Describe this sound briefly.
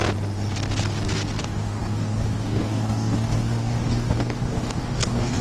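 Vintage race car engine at racing speed, heard on board over road and wind noise; the engine note holds steady for stretches, shifting pitch between them.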